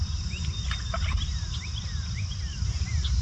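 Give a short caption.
Outdoor summer ambience.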